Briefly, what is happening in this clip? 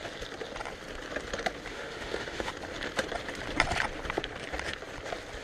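Mountain bike rolling fast down a rocky, gravelly trail: a continuous rush of tyre noise over loose stones with constant rattling and knocking from the bike, and a few harder knocks over bigger rocks.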